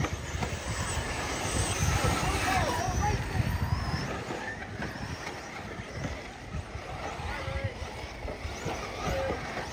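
Several nitro-powered RC truggies racing on a dirt track, their small glow engines buzzing with a pitch that rises and falls as they accelerate and brake.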